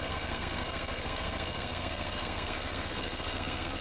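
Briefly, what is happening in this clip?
A toy quad bike's motor runs with a steady, engine-like mechanical whirr as the toy moves over dirt.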